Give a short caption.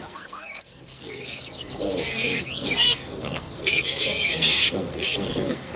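A couple of soft knocks.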